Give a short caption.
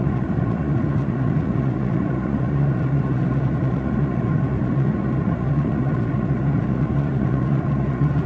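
Steady cabin drone of a Boeing 737-800 in flight, heard inside the cabin over the wing: its CFM56-7B turbofan engines and the airflow past the fuselage. It is a constant low rumble with a few faint steady tones above it.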